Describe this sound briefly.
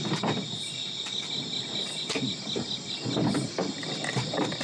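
Steady high-pitched chorus of night insects such as crickets, broken by a few short sharp knocks.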